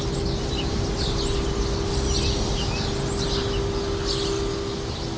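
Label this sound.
wind instrument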